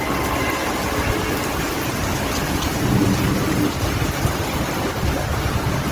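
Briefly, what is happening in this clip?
Steady rain falling on a flooded road.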